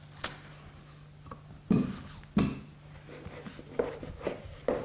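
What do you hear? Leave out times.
Knocks and thumps of a wooden rolling pin and hands working dough on a wooden counter.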